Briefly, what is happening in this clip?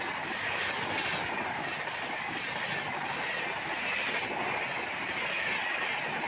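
Passenger coaches of an Indian Railways express train rushing past at speed: a loud, steady rush of steel wheels on rail with a running clatter over the rail joints.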